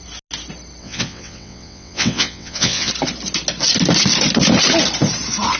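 A few footsteps on Azek composite deck boards, then a person slipping and falling onto the deck: a dense clatter of thuds and knocks lasting about a second, a little past three and a half seconds in, the loudest part.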